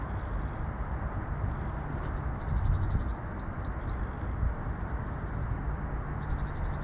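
Open-air winter ambience: a steady low rush of noise, with faint, high-pitched chirps of small birds in short series a few times and a brief run of faint clicks near the end.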